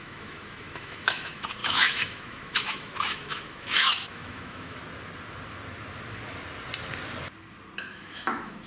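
Steel threaded rod and a polished steel tube being handled on a wooden workbench: a run of sharp metal clinks and short scrapes in the first half, then a few lighter taps near the end.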